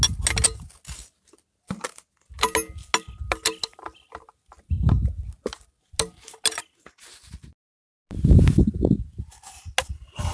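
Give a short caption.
A metal hand tool clinking and scraping on the bolt of a metal hose clamp as the clamp on a ribbed suction hose is tightened: a run of sharp clicks and clinks, some with a short ring, among dull handling thumps.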